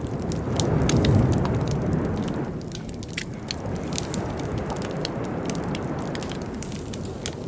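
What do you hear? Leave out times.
Underwater recording of a living coral reef: a dense crackle of fish calls and clicks over a low wash of surface waves.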